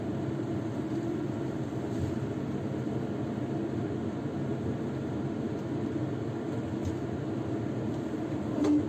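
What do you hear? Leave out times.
Stew cooking in a pan on a gas stove.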